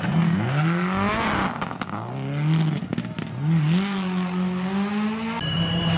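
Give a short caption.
Several rally cars driven hard one after another, among them a Subaru Impreza and a Renault Clio N5: engines revving up and dropping back through gear changes, with tyre squeal.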